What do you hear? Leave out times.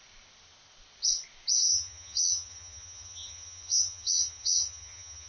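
A bird chirping over and over.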